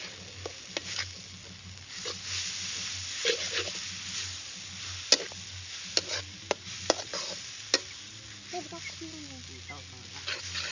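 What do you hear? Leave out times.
A metal spatula scraping and clanking against a metal wok as instant noodles and water spinach are stir-fried, over a steady sizzle.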